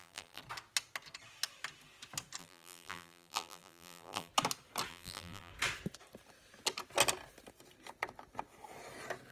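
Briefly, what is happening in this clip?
Irregular plastic clicking and clattering from a toy Miele W1 washing machine being handled: buttons pressed, the programme dial turned, the detergent drawer and the door worked.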